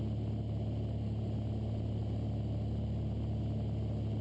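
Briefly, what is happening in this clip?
Cessna 182's piston engine and propeller droning steadily in flight, a constant low hum.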